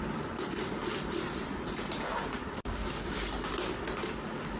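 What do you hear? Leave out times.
Scattered clicks and light knocks of plastic and metal pedestal fan parts being handled and screwed together during assembly, over a steady hiss.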